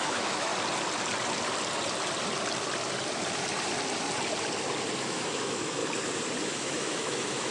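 Fast river water rushing over rocks and breaking into white water at the brink of a waterfall: a loud, steady rush.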